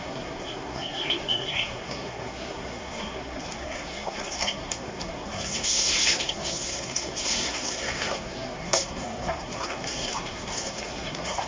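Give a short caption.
Close-up eating sounds.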